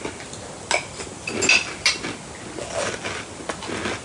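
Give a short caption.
Metal spoon clinking and scraping against a snack container while eating from it.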